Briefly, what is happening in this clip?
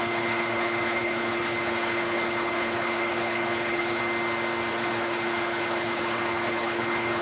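Echo backpack leaf blower's two-stroke engine running at a constant speed while the blower pushes a steady rush of air, with an unchanging hum and a thin high whine.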